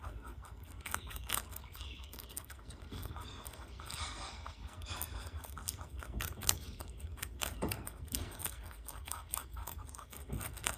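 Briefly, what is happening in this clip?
Two baby rabbits munching cabbage leaves: faint, fast crunching and tearing, a dense run of tiny chewing clicks with now and then a louder snap.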